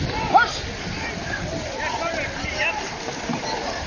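Dragon boat paddles splashing and water rushing as the crew paddles hard, under wind noise on the microphone. Scattered faint shouted voices come and go over it.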